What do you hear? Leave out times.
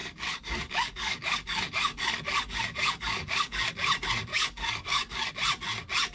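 A small hacksaw cutting through a DRO's aluminium linear scale to shorten it, in quick, steady back-and-forth strokes.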